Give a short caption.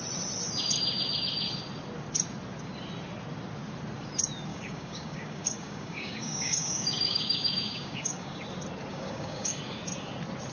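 Birds calling.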